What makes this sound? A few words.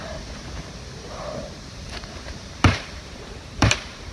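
wood chopping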